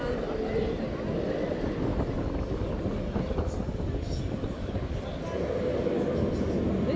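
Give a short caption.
Steady wind rumbling on the camera microphone high up on a fairground ride, with indistinct voices of riders mixed in.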